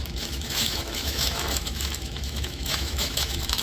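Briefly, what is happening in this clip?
Packaging crinkling and rustling as it is handled, with a few sharp clicks.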